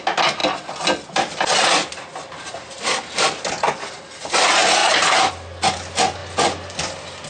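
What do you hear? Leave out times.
Ratchet wrench clicking as it works a nut on a rusty motorcycle front fork.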